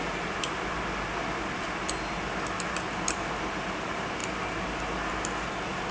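Scattered light clicks and taps, about ten at irregular intervals, as a circuit board and its small screws are handled against a metal mounting panel, over a steady faint hiss.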